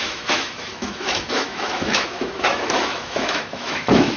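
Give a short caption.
Plastic bags rustling and crackling while cast aluminium track parts are unpacked from a cardboard box, with many small knocks and clicks.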